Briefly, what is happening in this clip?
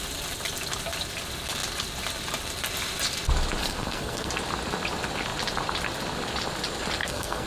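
Pork belly sizzling as it grills, a dense crackle with many sharp spits of fat.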